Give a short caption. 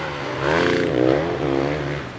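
Motocross bike engines racing over the jumps, the throttle opening and closing so the pitch climbs and drops again and again.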